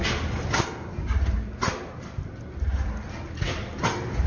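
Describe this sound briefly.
Horizontal Peerless gas engine running slowly, firing unevenly.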